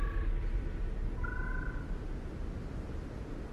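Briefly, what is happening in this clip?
Short high calls from an animal.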